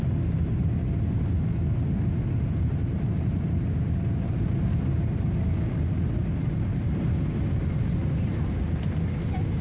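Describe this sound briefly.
Boeing 777-300 cabin noise from a window seat over the wing as the airliner rolls along the ground after landing: a steady, loud low rumble of wheels and engines.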